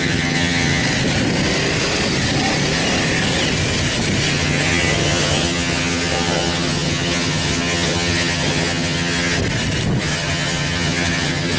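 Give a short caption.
Dual-sport motorcycle engine running steadily while riding a dirt trail, heard from the rider's helmet camera under a loud, steady rush of noise.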